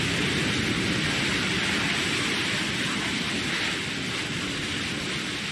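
New Shepard booster's BE-3 rocket engine firing during its landing burn, slowing the booster just above the pad before touchdown. It makes a steady rushing roar that holds evenly throughout.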